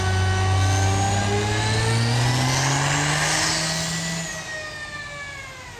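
A vehicle engine revs up, its pitch climbing steadily with a growing rush of noise for about three seconds, then its pitch falls and the sound fades away.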